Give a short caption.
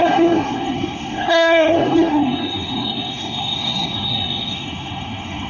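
Two blasts of an Indian Railways train horn from the approaching Mayurakshi Special, heard from a distance.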